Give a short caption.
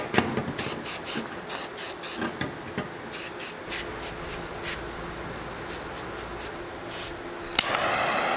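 A run of quick sharp taps and scrapes on the metal pump base.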